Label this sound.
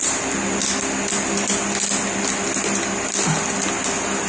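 plastic packet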